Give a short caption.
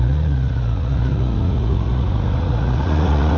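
Kawasaki ZX-10R's inline-four engine pulling away and accelerating through several quick upshifts, its pitch climbing and dropping with each gear change.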